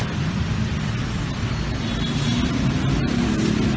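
Steady low rumble of city traffic heard from outdoors, with no distinct events standing out.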